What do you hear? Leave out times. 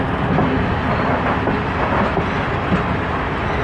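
Railway flat wagons rolling slowly past during shunting, their wheels knocking irregularly over the rail joints.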